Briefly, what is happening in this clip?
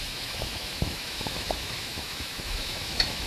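Mushrooms, garlic and green onion sizzling in hot olive oil in a wok, stirred with a wooden spatula that gives a few light knocks and scrapes against the pan.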